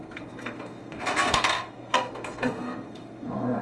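Clattering and knocking from a drive-bay blanking cover being worked out of the front bays of a steel computer case, freeing a slot for a new drive. The loudest rattle comes about one and a half seconds in, with another sharp knock just after two seconds.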